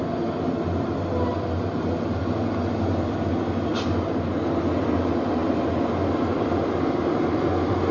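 Diesel engine of a rock-laden Hino dump truck pulling steadily up a steep grade, growing slightly louder as the truck approaches.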